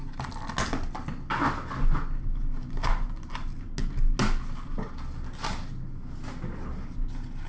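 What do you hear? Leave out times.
A trading-card box being opened by hand: the cardboard tears and the wrapping crinkles in an irregular run of short rustles and snaps.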